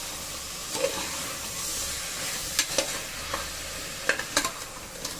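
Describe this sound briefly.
Chopped potatoes, carrots and beans sizzling in ghee and oil with onion-tomato masala in an aluminium pressure cooker as they are stirred, with a few sharp clinks of a metal slotted ladle against the pot.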